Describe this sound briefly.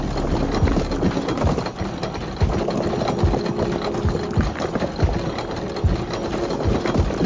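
Small electric motor driving a miniature shaker sieve through a gear and crank rod: a fast, continuous mechanical rattle as the mesh tray shakes rice grain.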